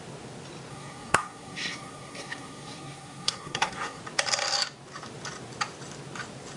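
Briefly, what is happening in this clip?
Scattered metallic clicks and clinks of a socket and extension on the connecting rod cap fasteners of an LS 5.3L engine.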